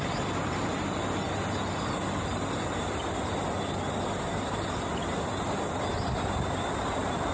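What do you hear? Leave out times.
Boeing 747-400's jet engines running at taxi power as it turns on the runway.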